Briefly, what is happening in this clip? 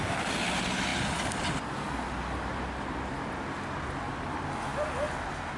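Street traffic.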